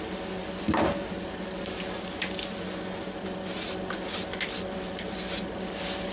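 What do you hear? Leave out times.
Clicks and knocks from a metal box grater being handled over a paper plate of shredded potato.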